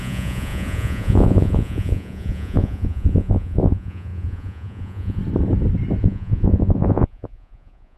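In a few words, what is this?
car engine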